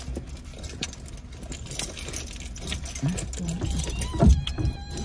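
Keys jangling and seat-belt strap clicks as a seat belt is fastened around a soft mesh pet carrier, with one sharp, loud click about four seconds in. A kitten gives a long crying meow near the end.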